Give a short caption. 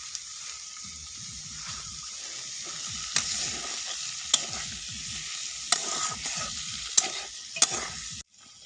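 Raw pork pieces frying in hot oil and spice paste in a metal wok, sizzling, with a metal spatula clicking and scraping against the pan as the meat is stirred.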